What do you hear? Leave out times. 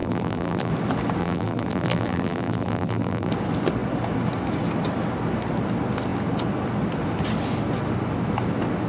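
Light rustling and scattered soft clicks of trading cards being handled and sorted by hand, over a steady background hiss.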